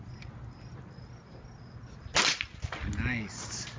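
A single suppressed pistol shot from a .45 ACP FN FNP-45 fitted with a SilencerCo Osprey 45 suppressor, about two-thirds of the way in, followed by a fainter tail lasting about a second. The can is being shot wet, with wire-pulling gel inside, which makes it quieter.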